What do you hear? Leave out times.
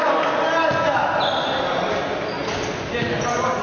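Futsal ball being kicked and bouncing on a sports-hall floor, with short high squeaks of shoes on the court and players' shouts, all echoing in the large hall.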